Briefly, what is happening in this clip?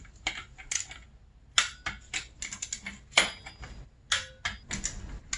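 Ratchet wrench clicking in short irregular runs with pauses between them as the stator retaining bolts are turned down and torqued to 6.5 foot-pounds.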